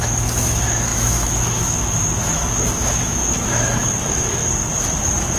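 Crickets trilling in one steady, unbroken high-pitched tone.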